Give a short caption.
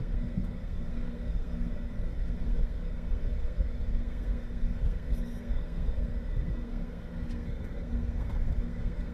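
Soft brushing and light taps of a paintbrush on a stretched canvas, over a steady low rumble and hum in the room.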